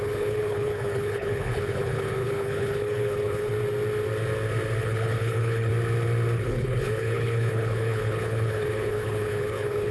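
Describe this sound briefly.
Dirt-track race car engine at full race speed, heard from inside the cockpit.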